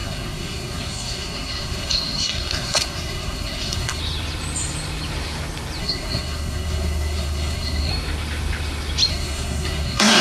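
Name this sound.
air rifle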